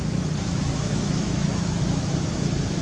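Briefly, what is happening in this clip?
A motor vehicle's engine running out of sight.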